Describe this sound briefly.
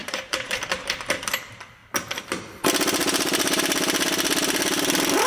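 Pneumatic impact wrench hammering on a truck wheel's lug nuts in several bursts.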